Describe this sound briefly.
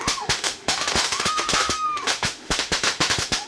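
A long string of firecrackers going off in rapid, continuous crackling pops.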